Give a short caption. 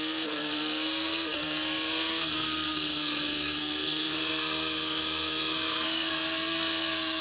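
Kawasaki ZX-10R inline-four sportbike engine heard from on board at racing speed.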